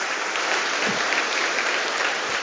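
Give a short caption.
Audience applauding: a steady stream of many hands clapping.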